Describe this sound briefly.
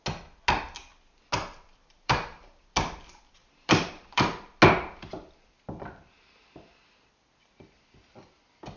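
Small carving axe hewing a green-wood spoon blank on a chopping block.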